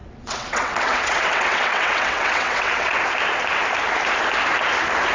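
Audience applauding, starting about half a second in and continuing steadily.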